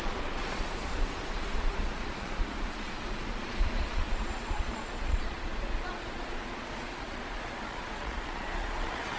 bilbao marzana bridge
Some gulls, vehicles and people near the Ria of Bilbao, right next to the pier of Marzana